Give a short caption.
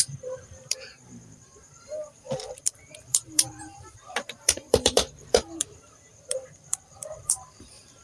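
Unboxing and building a small plastic brick set: sharp clicks and taps from the packaging.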